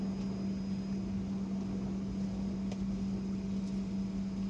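Steady hum and air rush inside the cabin of a parked Boeing 757, with a strong low hum that holds one pitch. A couple of faint clicks sound about two and a half and three and a half seconds in.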